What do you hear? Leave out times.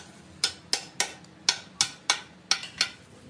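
Hammer driving a steel chisel against a truck rear axle housing flange.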